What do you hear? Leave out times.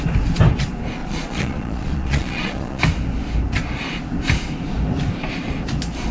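Hands kneading pie dough on a countertop: soft pressing and rubbing, with scattered light knocks.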